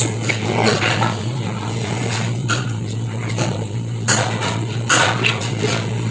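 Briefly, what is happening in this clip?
Eating sounds from someone chewing fried banana that has been burnt on purpose to make it crunchy: scattered short crunches and clicks, with a steady low hum underneath.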